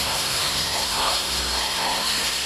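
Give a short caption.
Electric tattoo machine running with a steady buzzing hiss.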